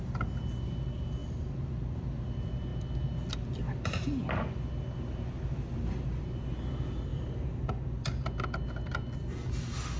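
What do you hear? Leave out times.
Small metallic clicks, clinks and light rattles of tools, screws and wires being handled while a fryer contactor is wired in, with a few sharper knocks. Under them runs a steady low hum and a faint high beep repeating on and off.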